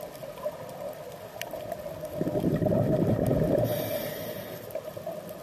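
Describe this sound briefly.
Scuba regulator underwater.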